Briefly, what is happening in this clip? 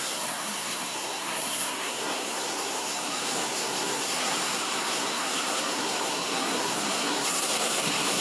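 Outdoor insect chorus: crickets and other insects chirping and buzzing over a steady background hiss.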